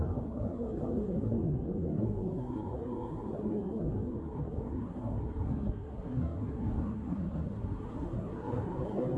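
Whitewater rapids rushing around a kayak, heard from the boat as a loud, steady, low rush of water with little high end.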